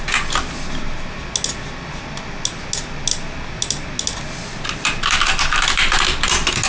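Typing on a computer keyboard: scattered single keystrokes at first, then a fast run of keystrokes from about four and a half seconds in until shortly before the end.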